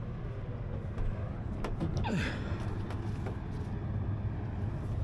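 A man's short breathy grunt with a falling pitch about one and a half seconds in, among a few light handling clicks over a steady low background hum.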